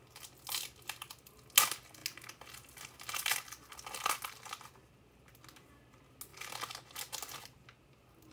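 A trading card pack's plastic wrapper being torn open and crinkled by hand, in irregular bursts with a sharp rip about one and a half seconds in and a quieter lull midway.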